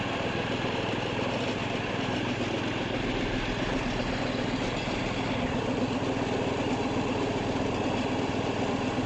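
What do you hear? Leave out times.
A small motor running steadily at a constant speed, without a break.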